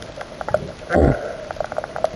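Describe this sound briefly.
Muffled underwater sound picked up through a camera's waterproof housing: scattered small clicks and crackles.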